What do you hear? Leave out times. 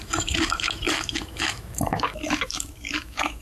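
Close-miked eating sounds of grilled beef large intestine (daechang): repeated wet bites and chewing with crisp crunches.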